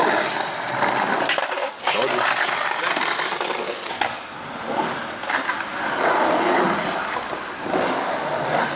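Skateboard wheels rolling and carving across the concrete bowl of an empty swimming pool, the rumble swelling and fading with each pass, with a few sharp clacks of the board.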